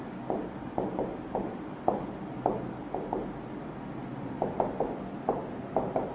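Marker pen writing on a whiteboard: a string of short, irregular strokes and taps, one or two a second.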